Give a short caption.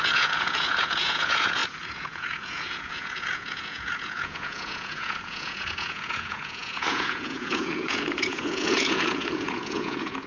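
Plastic toy semi truck rolling as it is pushed across the floor and carpet, its wheels and gearing giving a continuous clicking whirr that changes abruptly several times.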